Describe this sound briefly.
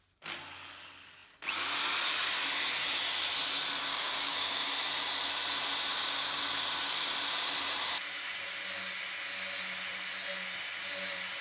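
Electric drill clamped in a bench vise, spinning a nonwoven abrasive wheel against a steel sickle blade to polish it. A few light clicks come first.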